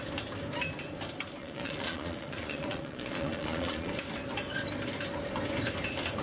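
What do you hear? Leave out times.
Industrial drag conveyor with a single strand of WH-132 heat-treated barrel and rivet chain running under a load of sawdust and wood chips. A steady hum runs under constant clicking and rattling from the chain, and short high chirps recur throughout.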